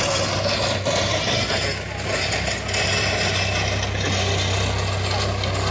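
Tractor engine running steadily under load while working a rotary tiller through dry soil, with a brief dip in level about two seconds in.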